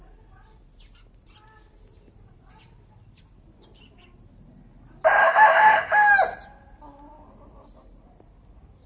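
A rooster crows once about halfway through: a loud pitched call of a little over a second with a short break near its end. Before it there is quiet outdoor background with a few faint bird chirps.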